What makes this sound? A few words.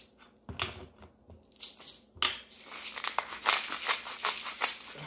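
spice grinder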